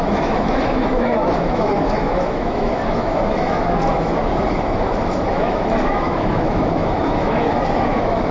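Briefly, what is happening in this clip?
Steady hubbub of a busy covered market: many indistinct voices and general bustle in a large hall, with no single voice standing out.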